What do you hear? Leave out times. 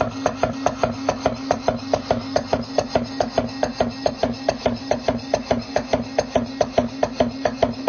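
Stuart beam model engine running steadily.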